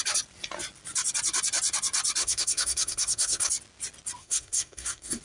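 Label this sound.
marker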